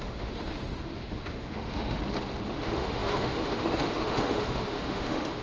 Rain Interior ambience
Interior ambience during rainstorm with pelting rain on window. Some distant thunder rumbles.